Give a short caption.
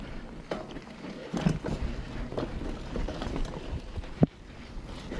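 Mountain bike rolling down a dirt forest trail.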